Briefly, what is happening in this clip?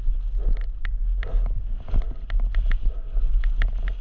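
Downhill mountain bike descending a rough dirt trail at speed, with constant rattling and irregular sharp clicks from the bike clattering over the bumps, over a heavy low rumble of wind buffeting the helmet-camera microphone.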